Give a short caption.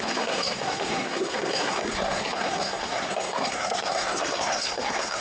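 Hooves of pairs of Shire horses clip-clopping on hard ground as they walk past pulling drays, with onlookers' voices in the background.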